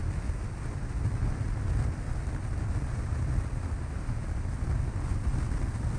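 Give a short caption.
Cessna 152 light aircraft's engine and propeller droning steadily, with rushing air noise over it, as heard aboard the plane.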